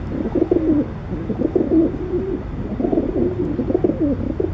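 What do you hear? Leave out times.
Feral rock pigeons cooing.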